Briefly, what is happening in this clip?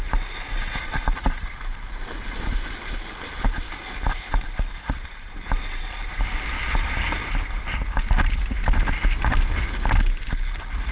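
Snowboard sliding and carving over packed snow, a scraping hiss that rises and falls through the turns, over a low wind rumble on the microphone.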